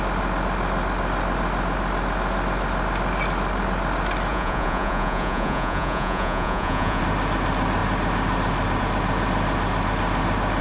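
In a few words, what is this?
fire engine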